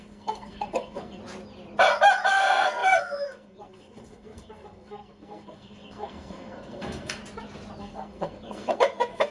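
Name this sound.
rooster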